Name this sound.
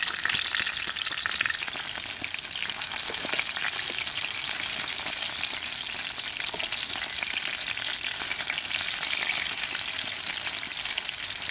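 frying fish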